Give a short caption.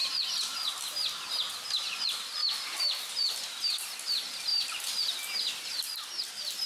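A group of guinea pigs squeaking.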